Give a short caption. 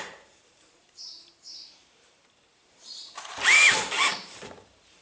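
Cordless drill driving screws through a metal hinge into a wooden bracket, in two short runs with the motor's pitch rising and falling.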